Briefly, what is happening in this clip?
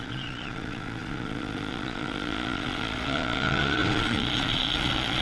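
Dual-sport motorcycle engine running steadily under way on a dirt road, with wind and road noise on an onboard microphone.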